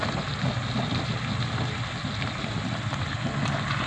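Raw chicken pieces sizzling in hot oil with fried shallots in a nonstick kadai: a steady frying hiss, growing a little louder near the end.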